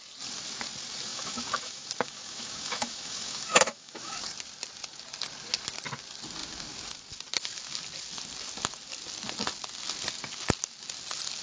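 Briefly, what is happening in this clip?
Vegetables stir-frying in a hot pan: a steady sizzle with frequent clicks and scrapes of a plastic spoon stirring against the pan, and a few louder knocks.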